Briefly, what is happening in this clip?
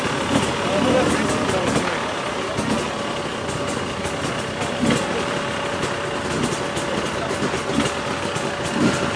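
Off-road motorcycle engines idling steadily, with people talking over them.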